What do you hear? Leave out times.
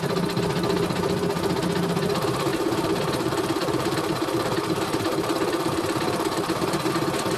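CNY E900 computerized embroidery machine running a test: rapid steady needle strokes and a motor hum as the hoop carriage moves the frame under the needle.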